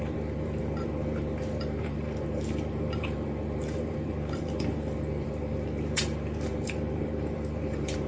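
Small clicks and crackles of cooked shrimp shells being picked apart by hand on a plate, with one sharp click about six seconds in.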